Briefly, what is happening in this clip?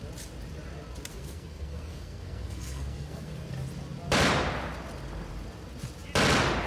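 Three loud blasts of staged battle fire.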